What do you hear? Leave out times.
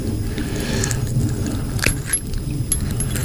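Light metallic clicking and jangling of a fishing lure's hooks against fishing pliers as a hook is worked out of a white bass's mouth.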